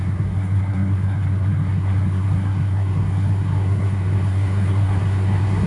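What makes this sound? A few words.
motor grader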